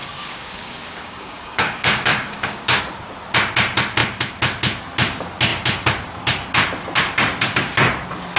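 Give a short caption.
Chalk writing on a blackboard.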